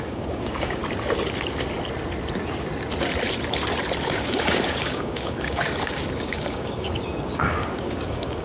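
Steady rush of river rapids, with a few short splashes and clicks between about two and a half and seven and a half seconds in.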